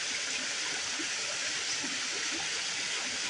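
Steady rushing of flowing stream water, an even hiss without change.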